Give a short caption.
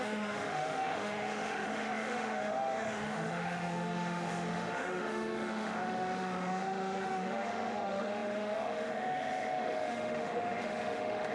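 Several 15 hp outboard motors on racing boats running at high revs, their overlapping engine tones at different pitches, some rising and falling as boats pass.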